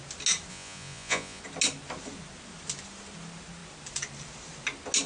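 Several sharp, irregularly spaced clicks and taps of small hard parts being handled and fitted by hand at an opened-up shower valve. The loudest come about half a second in, just before two seconds, and near the end.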